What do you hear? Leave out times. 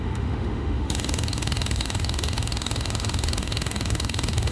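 1000 W handheld laser welding gun welding a seam on 2 mm stainless steel.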